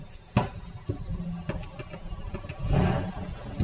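Small clicks and taps of rubber loom bands being stretched onto and pulled over clear plastic loom pegs by hand, with a sharper tap about half a second in and a louder rustle of handling around three seconds in.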